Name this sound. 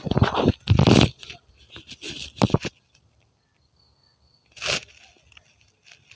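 rustling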